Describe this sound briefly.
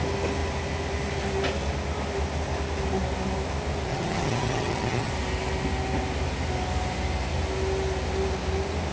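Caterpillar long-reach excavator working in mud: its diesel engine runs with a steady low drone under a steady whine from the hydraulics.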